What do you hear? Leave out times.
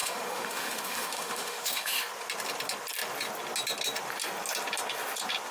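Hand tools and small metal engine parts clicking, tapping and clinking as parts are fitted to a small engine by hand.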